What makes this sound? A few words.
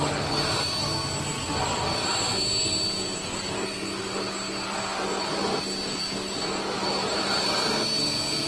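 vacuum cleaner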